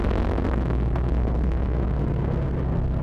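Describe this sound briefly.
Yamaha Mio Sporty scooter's stock engine, fitted with a 28 mm Keihin carburettor, running steadily on the move, loud and mixed with a heavy low wind rumble on the microphone.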